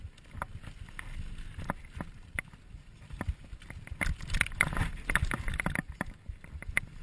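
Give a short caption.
Mountain bike ridden down a dirt forest trail: tyres rumbling over dirt and roots, with the bike rattling and knocking sharply over bumps.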